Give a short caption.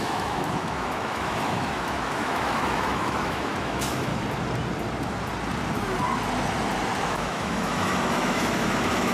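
Street traffic going by.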